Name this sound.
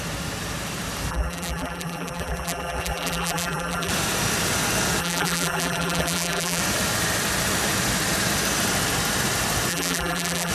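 truck engine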